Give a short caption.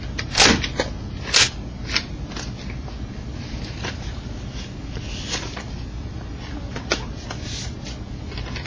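Nerf Big Bad Bow, a plastic dart-firing bow, being loaded, drawn and fired: scattered sharp plastic clicks and clacks, with a few much louder snaps among them. A steady low hum runs underneath.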